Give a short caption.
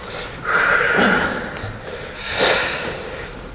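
Heavy breathing from exertion during a hip-dip plank.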